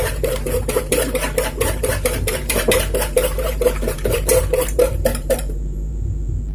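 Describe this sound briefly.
Wire whisk beating eggs in a large enamel basin until evenly mixed.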